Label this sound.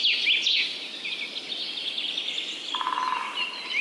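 bird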